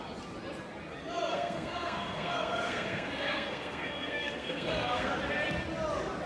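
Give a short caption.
Indistinct shouting voices of spectators and coaches echoing in a gym during a wrestling bout.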